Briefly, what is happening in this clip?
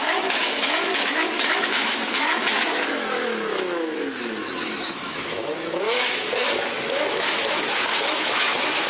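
Sports car engine revved repeatedly.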